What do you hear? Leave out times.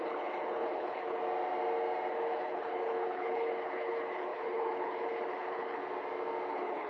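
Sound-equipped gauge 0 model of a V60 diesel shunting locomotive running: the decoder plays a diesel engine sound with a steady pulsing throb, over the rolling of its wheels on the track.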